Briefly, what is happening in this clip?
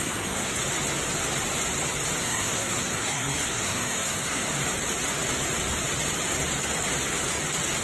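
Heavy rain falling steadily.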